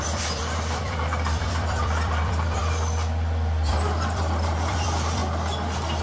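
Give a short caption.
Heavy diesel earthmoving machinery running steadily, a deep continuous engine drone with a noisy mechanical wash over it.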